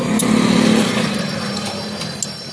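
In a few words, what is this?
motor vehicle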